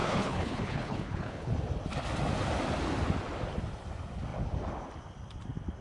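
Shallow surf washing up and back over wet sand in two surges, easing off over the last couple of seconds, with wind rumbling on the microphone.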